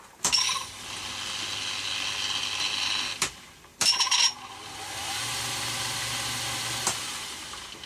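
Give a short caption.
Homemade belt-driven drill press powered by a two-speed washing-machine motor, started and stopped several times. There are sharp clicks, three loud stretches of the motor and belt drive running, and a steady lower hum in between.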